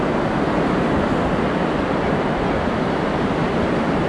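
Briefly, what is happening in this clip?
Surf breaking and washing on a sandy beach in a steady, even rush, with wind rumbling on the microphone.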